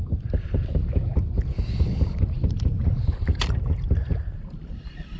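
Small fishing boat swinging around on the water: a loud, uneven low rumble of water and wind against the hull and microphone, with a single sharp click about three and a half seconds in.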